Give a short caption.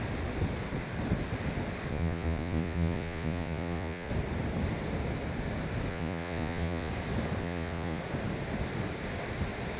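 Storm surf breaking and washing over a pebble beach in a strong wind, with gusts buffeting the microphone in a heavy low rumble.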